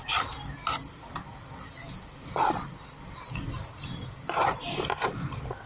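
Eating sounds: a metal spoon clicking and scraping against a ceramic plate, with chewing and mouth noises, in a few separate bursts.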